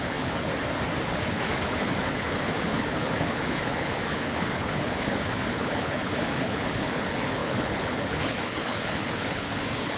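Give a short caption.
Athirapally Falls in monsoon flood: a dense, steady rush of brown floodwater churning over the rocks.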